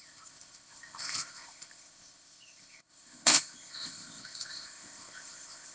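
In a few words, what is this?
knock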